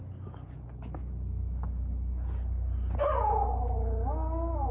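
A street dog whining: one drawn-out call of nearly two seconds, starting about three seconds in, that slides down in pitch, rises briefly and then falls away.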